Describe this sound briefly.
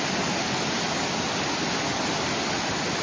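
Waterfall water rushing: a loud, steady, unbroken noise of falling water.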